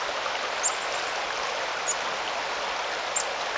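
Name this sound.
chickadee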